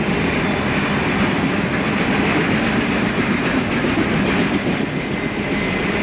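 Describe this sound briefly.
BNSF freight train rolling past close by: a loud, steady rumble of steel wheels on the rails, with clickety-clack over the rail joints.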